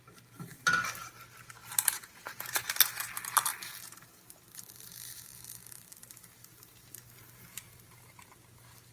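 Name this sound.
spatula and pan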